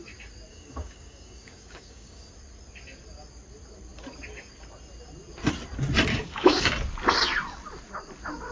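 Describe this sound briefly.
Crickets chirping steadily.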